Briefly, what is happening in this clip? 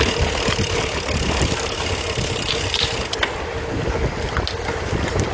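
Wind buffeting the microphone as an uneven low rumble, with a faint steady hum underneath.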